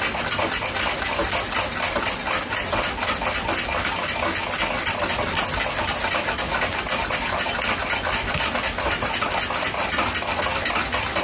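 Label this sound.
clock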